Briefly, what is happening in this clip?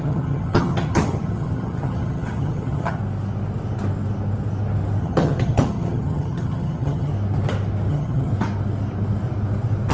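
A steady low machine hum.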